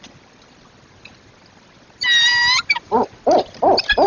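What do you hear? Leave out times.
Barred owls calling during a food delivery at the nest box.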